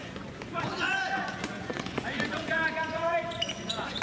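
Players' voices shouting across a seven-a-side football pitch, including one long held call in the second half, with a few sharp thuds of the football being kicked and bouncing on the hard ground.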